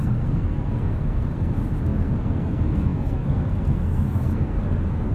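Cabin noise of a 2020 Mazda CX-5 cruising at about 70 mph on the highway: a steady low road and tyre rumble with some wind noise coming through the glass.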